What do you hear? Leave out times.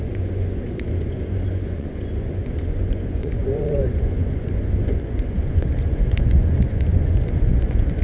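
Wind noise buffeting the microphone of a bicycle-mounted camera, with tyres hissing on a wet road.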